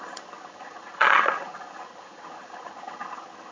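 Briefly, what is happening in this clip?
Kitchenware clinking as a ceramic bowl of chopped onion and leek is emptied into a non-stick frying pan and put down.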